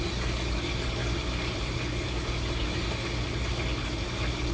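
Aquarium filter running: a steady low hum over a constant soft rush of moving water.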